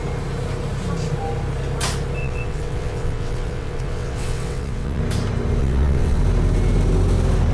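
Wright New Routemaster hybrid bus heard from inside the cabin, its diesel engine running steadily, then growing louder from about five and a half seconds in. A single sharp knock comes about one and a half seconds in.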